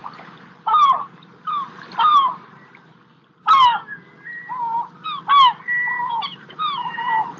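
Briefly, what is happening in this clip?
Geese honking.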